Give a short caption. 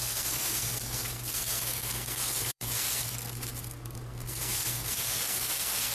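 Clear plastic wrap crinkling and rustling close to the microphone as it is handled and gathered around a gift, in uneven stretches with short pauses.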